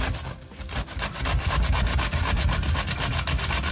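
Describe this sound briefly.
Fresh zucchini being grated on a stainless steel box grater: rapid, even rasping strokes one after another.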